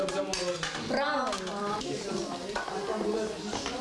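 A metal spoon scraping and clinking in a metal bowl while ice cream mix is stirred with liquid nitrogen, with voices talking over it.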